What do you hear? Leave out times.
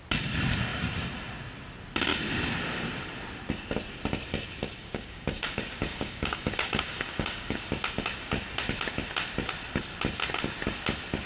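Fireworks display heard close to the launch site.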